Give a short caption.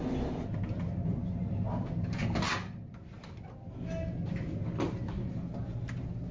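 Interior door being opened by its metal lever handle and swung shut.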